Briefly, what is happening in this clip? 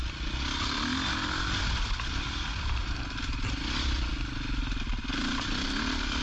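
Enduro motorcycle engine revving up and down again and again as it is ridden along a rough dirt trail, with occasional knocks and rattles from the bike over the ground.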